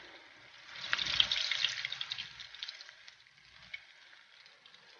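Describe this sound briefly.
Hot vegetable oil sizzling and crackling as balls of grated water yam deep-fry in a pot.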